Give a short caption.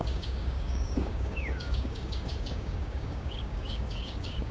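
Wild birds calling by a river.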